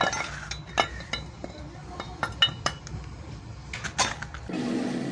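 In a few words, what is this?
metal parts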